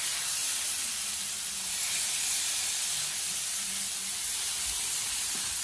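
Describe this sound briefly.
Smashed beef burger patties sizzling on a hot Blackstone flat-top griddle: a steady high hiss of frying fat.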